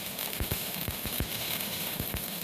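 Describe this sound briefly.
Stick (MMA) welding arc of a 4 mm electrode at about 157 amps from an inverter welder, crackling and sizzling steadily with frequent sharp pops.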